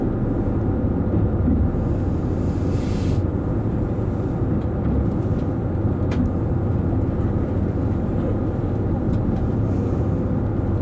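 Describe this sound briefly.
Series 85 diesel railcar running slowly with a steady low rumble from its engine and running gear, heard from the driver's cab.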